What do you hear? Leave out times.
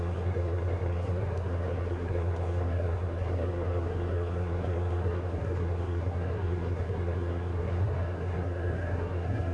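Steady low drone of a DSB MK shunting locomotive's diesel engine, heard from inside the cab as it rolls through the yard.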